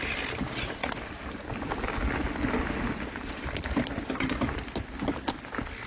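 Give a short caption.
Bicycle riding over a dirt trail: rumbling tyre noise and rattling knocks with wind on the microphone.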